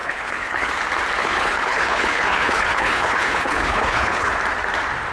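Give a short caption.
Audience applauding.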